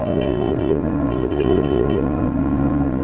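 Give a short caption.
Doosan DX55 mini excavator's diesel engine running under load.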